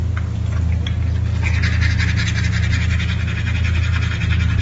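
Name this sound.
toothbrush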